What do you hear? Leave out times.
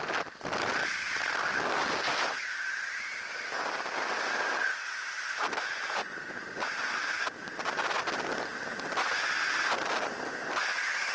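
Wind rushing over a body-worn camera's microphone during a skydive exit from a propeller plane and into freefall.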